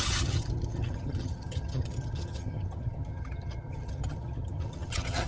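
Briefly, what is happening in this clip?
Paper food wrappers and ketchup packets being handled.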